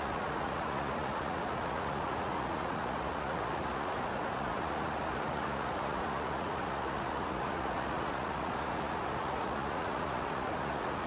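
Steady, unchanging rush of wind and engine noise from a Cessna 172 in level flight, heard from a camera mounted out on the wing in the slipstream.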